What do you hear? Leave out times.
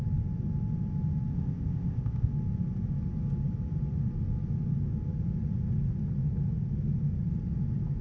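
Steady low rumble of airflow and engines inside a Boeing 787-9 airliner's cabin in flight, with a thin steady whine held over it.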